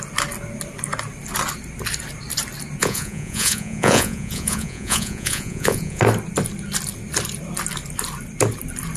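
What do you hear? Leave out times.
Pestle crushing whole chilies, tomatoes, garlic and shallots in a cobek mortar for sambal: irregular wet crunching and squashing with sharp knocks of the pestle against the mortar, a few of them much louder than the rest.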